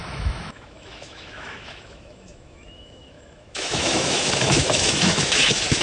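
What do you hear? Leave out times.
Water splashing and sloshing as a crocodile moves through shallow water.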